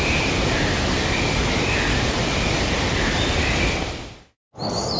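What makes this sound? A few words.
birds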